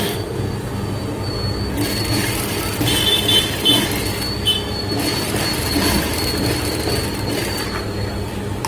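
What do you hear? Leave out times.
Industrial lockstitch sewing machine running steadily as fabric is fed through it, stitching down a folded seam.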